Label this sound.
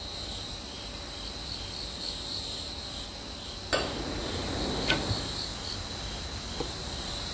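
insects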